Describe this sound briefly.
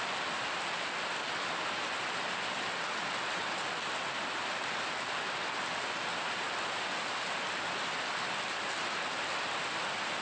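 Heavy rain falling onto a flooded road, a steady hiss of countless drops splashing into the standing floodwater.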